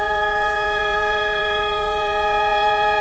inside the church main hall - the tuning of the organ - part 01
soundmap nrw - social ambiences and topographic field recordings
reinoldi kirche, ostenhellweg, 9 May, ~12:00